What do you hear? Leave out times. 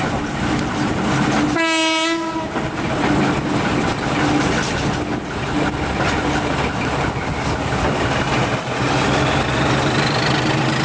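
Class 14 diesel-hydraulic shunter D9521 running along the line, its engine working under the clatter of wheels on rail joints.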